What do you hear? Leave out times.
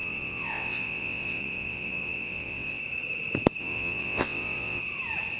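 Campfire crackling and popping over a steady high chorus of night insects.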